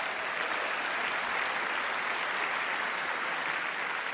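Large live audience applauding, a dense, steady round of clapping that fades slightly near the end.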